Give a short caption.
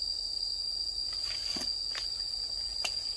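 Insects droning steadily in one unbroken high-pitched note, with scattered sharp clicks over it.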